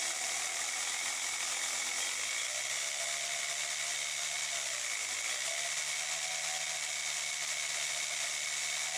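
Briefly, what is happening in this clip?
Brushless RC motor driving a wheel through 3D-printed PETG gears, coupler and axle, running at speed with a steady whirring whine. The pitch climbs slowly as the throttle is ramped up, holds.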